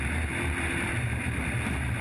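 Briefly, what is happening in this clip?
Trophy truck driving fast over desert dirt and gravel: a steady engine drone mixed with tyre, gravel and wind noise, picked up on a camera mounted on the chassis by the rear wheel.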